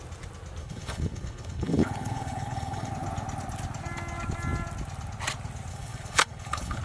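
A low engine rumble runs steadily, with a few sharp plastic clicks as a plastic bottle funnel is handled and fitted into a PVC pipe; the loudest click comes near the end.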